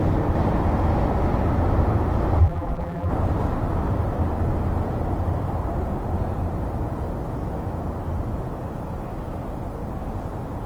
Berlin: Vermessungspunkt Friedel- / Pflügerstraße - Klangvermessung Kreuzkölln ::: 29.05.2011 ::: 00:14
Berlin, Germany, 29 May